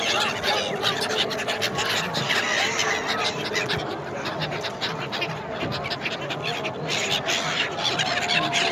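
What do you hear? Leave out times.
A large flock of gulls calling over and over, a dense overlapping chorus of high cries, as they crowd in around a boat to be fed.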